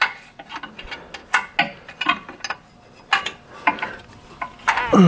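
A hand wrench or ratchet clicking in short irregular bursts while tightening loose torque converter bolts on the flex plate, a stopgap fix for a knock. Near the end a man gives a short groan that falls in pitch.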